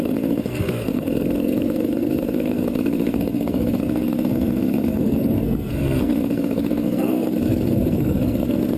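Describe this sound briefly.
2012 KTM 250 XCW two-stroke enduro bike's engine running under way at a steady pace.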